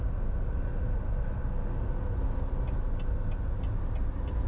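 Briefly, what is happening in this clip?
Volvo semi-truck driving on the road: steady engine drone and road rumble.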